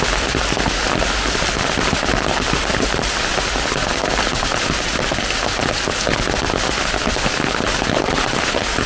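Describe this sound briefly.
Heavy rain falling in a forest, with countless close drops striking leaves and the ground in dense, irregular ticks over a steady hiss.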